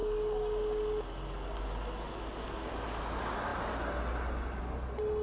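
Telephone ringback tone from a phone on speaker: a steady tone about a second long, twice, about four seconds apart, the outgoing call ringing and not yet answered. A low street-traffic rumble runs underneath.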